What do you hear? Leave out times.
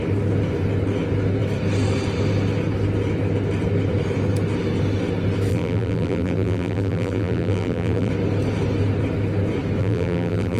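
A steady low background hum, even throughout, with a few faint soft ticks over it.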